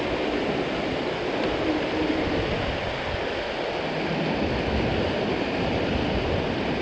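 Water pouring over a low river weir: a steady, even rushing of falling water.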